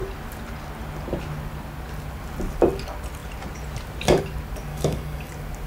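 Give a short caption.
A few light, irregularly spaced clicks and knocks of chopsticks and tableware at a meal, over a faint low steady hum in a quiet room.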